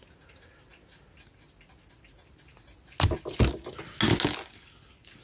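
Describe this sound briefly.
Small hand tools clicking and knocking against a wooden workbench.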